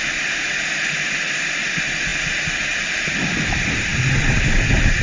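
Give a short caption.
Steady rush of water pouring over a dam spillway.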